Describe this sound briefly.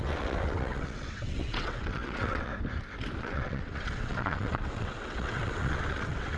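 Mountain bike running fast down a dirt trail, with tyres rolling and the frame rattling over bumps. Wind rushes steadily over the microphone, and knocks come throughout.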